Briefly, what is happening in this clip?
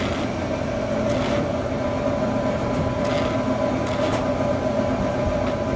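Steady humming drone of background room noise, like a fan or air-conditioning unit, with a held mid-pitched tone, plus a few faint brief hisses.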